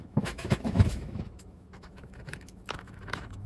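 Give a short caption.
Micro ratchet clicking as small button-head screws are backed out of an aluminium plate, with light metallic clinks and rattles of screws and the tool handled and set down on a wooden bench.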